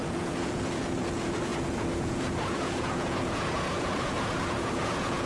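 Ship's engines running steadily with a droning hum, under rushing wind noise on the microphone; a higher, slightly wavering tone joins about halfway through.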